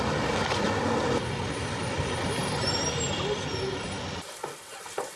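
City street traffic: cars and trucks running past in a dense, steady noise that stops abruptly about four and a half seconds in. A few soft knocks follow near the end.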